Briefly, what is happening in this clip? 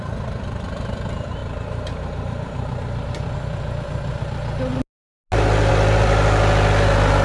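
Off-road vehicle engines running at low speed on a muddy trail, across several short clips.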